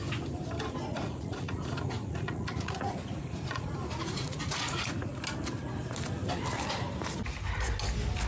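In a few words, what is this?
clicking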